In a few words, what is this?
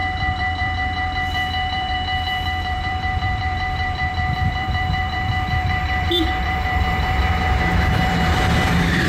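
level crossing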